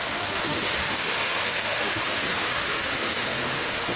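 Model train running past along its track, a steady whirr of its motor and wheels.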